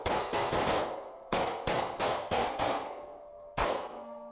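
FN Reflex 9mm pistol firing steel-cased 115-grain ammunition at steel plates: about ten rapid shots in two quick strings, then a last shot near the end, after which the struck steel rings on with a steady tone. It cycles with no stoppage, the pistol running okay after its extractor adjustment.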